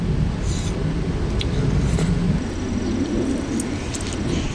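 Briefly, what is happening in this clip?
Wind buffeting the microphone in a loud, steady low rumble. Over it come a few short wet slurps and chewing sounds as a person eats noodles and braised pork ribs.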